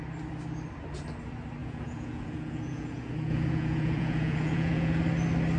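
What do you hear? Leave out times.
DJI Neo mini drone's propellers humming as it hovers close by, a steady buzz made of several low tones.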